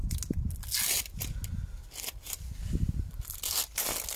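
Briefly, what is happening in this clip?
Brown masking tape being peeled and torn off a cured epoxy-and-fibreglass patch on a sailboat keel, exposing the peel ply.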